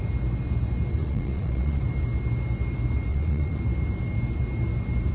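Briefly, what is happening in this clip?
Steady low mechanical drone with a constant thin high whine over it: machinery room tone, such as ventilation or pump equipment running.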